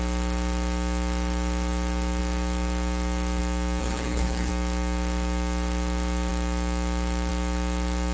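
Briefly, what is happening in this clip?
Steady electrical mains hum with buzzing overtones and a layer of hiss, unchanging throughout, with no arena sound coming through.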